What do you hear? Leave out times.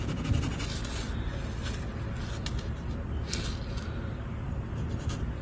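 A metal jewelry chain being scratched and rubbed against a testing surface to expose fresh metal for an acid silver test: a run of quick, light scratching strokes.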